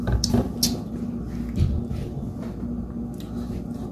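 A few soft clicks and light handling noises from a plastic drink bottle being held and set down on a wooden table, over a faint steady hum.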